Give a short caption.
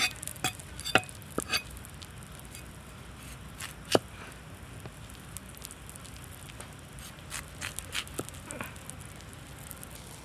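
A large knife peeling and slicing a raw potato against a wooden board: clusters of short, sharp cutting clicks that come and go, over a steady background hiss.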